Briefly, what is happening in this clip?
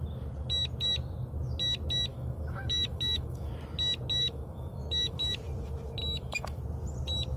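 DJI Mini 2 remote controller sounding its low-battery return-to-home warning.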